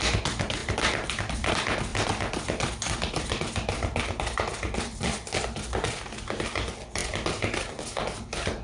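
A deck of tarot cards being shuffled by hand: a quick, faint run of soft clicks and taps that dies away near the end.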